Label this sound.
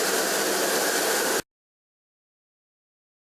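pneumatic riveter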